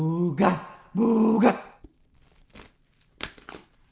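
A man's wordless voice sounds twice in the first two seconds, each call holding a low pitch and then rising. This is followed by rustling and a few sharp clicks from a small whiteboard being handled.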